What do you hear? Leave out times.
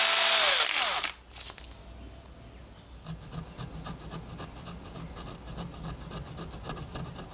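Scattered clicks and knocks as coins and a small vise are set down on a cutting mat.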